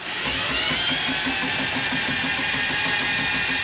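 Cordless drill spinning the drum and cable of a drum drain snake (power auger) as the cable is fed into a kitchen sink drain against a clog. The motor whine rises as it spins up during the first second, then runs steadily with a regular rattling beat of about four a second.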